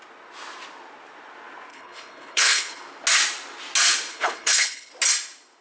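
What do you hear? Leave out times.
Fencing sabre blades clashing.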